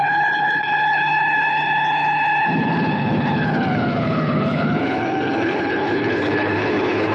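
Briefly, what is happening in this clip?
Several motorcycle engines running together.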